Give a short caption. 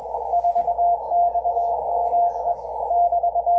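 Morse code (CW) from maritime station 4XZ on 6607 kHz, heard through a Yaesu FTdx10 shortwave transceiver: a steady tone keyed in dots and dashes, sending the repeated 'VVV DE 4XZ' marker. Band static hisses around the tone, narrowed by the receiver's 500 Hz filter.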